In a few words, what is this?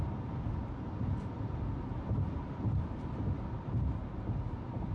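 car interior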